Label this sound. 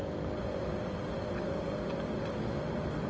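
machine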